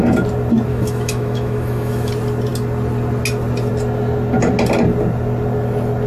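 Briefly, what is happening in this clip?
Scattered clicks, knocks and light metallic clanks of a wrench and fittings as a sink's water supply lines are unscrewed from the wall shutoff valves.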